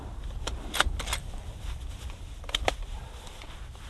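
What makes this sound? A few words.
rifle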